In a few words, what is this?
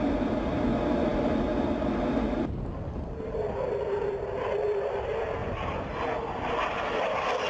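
jet engine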